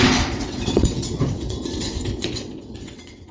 Sound effects > Objects / House appliances
GLASBrk Lightbulb Pop, Shatter, Simulated Nicholas Judy TDC
A lightbulb popping and shattering. Simulated.
Phone-recording, pop, shatter